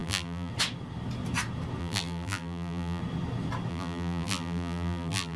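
Trowel scraping tile adhesive across a floor patch: about ten short, sharp scrapes at uneven intervals as the adhesive is smoothed to an even thickness, over a steady low hum.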